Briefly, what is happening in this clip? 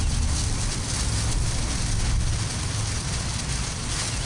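Small open flames burning on charred debris, with a steady hiss and a few faint crackles. Under them runs an irregular low rumble of wind on the microphone.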